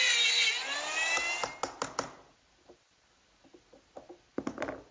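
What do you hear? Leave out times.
A handheld router cutting dovetails in oak boards clamped in a dovetailing jig. The motor runs loud with a steady whine.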